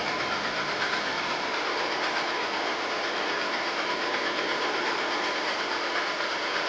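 American Flyer S-gauge toy train running along the track: a steady rushing hiss with a faint ripple and a thin steady tone underneath.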